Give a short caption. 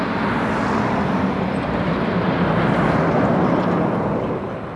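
Road traffic, with diesel engines and tyre noise from lorries and cars moving through a roundabout.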